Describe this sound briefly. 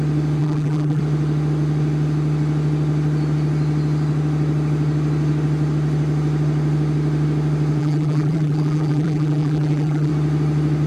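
Diesel generator set in a passenger train's power car running at constant speed: a loud, unchanging low drone.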